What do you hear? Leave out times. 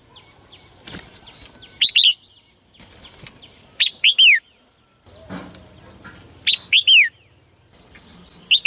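Red-whiskered bulbul calling.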